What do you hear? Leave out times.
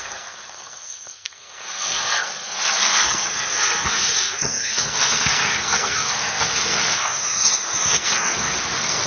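Several Borracho No 6 ground fireworks burning at once: a dense spraying hiss shot through with crackles and sharp pops.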